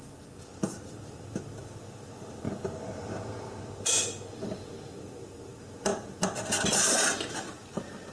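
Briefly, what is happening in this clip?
A metal scriber scratching layout lines into a steel baking pan, with the steel rule clinking against the metal, while hole centres are marked out.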